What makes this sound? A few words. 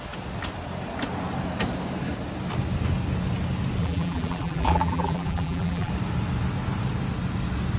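vehicle engine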